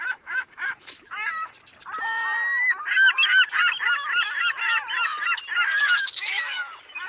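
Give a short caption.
A flock of geese honking.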